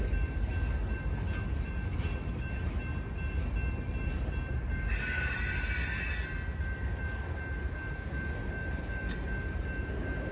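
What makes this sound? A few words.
freight train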